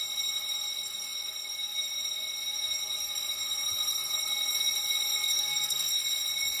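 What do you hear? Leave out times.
Fire alarm sounding one continuous, steady high-pitched tone, set off by a smoke detector put into alarm with test smoke: the panel is in a fire condition.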